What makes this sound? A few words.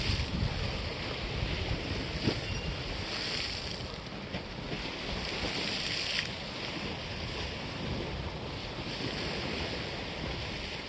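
ocean waves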